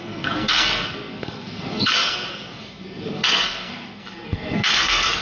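Barbell loaded with bumper plates touching down on the gym floor between deadlift reps. Four sharp clanks come at an even pace, about one and a half seconds apart.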